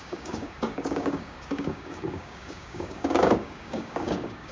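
Plastic wheel-well liner being pushed and worked into place by hand: irregular scrapes, rubs and short creaks of plastic, the loudest a little past halfway.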